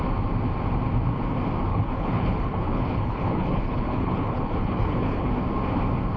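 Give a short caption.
Steady road and engine noise inside a car cruising at motorway speed, picked up by a dashcam's built-in microphone.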